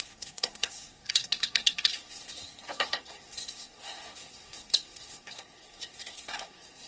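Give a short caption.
Sliding compound miter saw.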